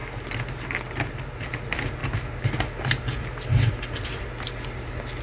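Light, scattered clicks and rustles of a small cardboard candy box being handled and tipped in the hand.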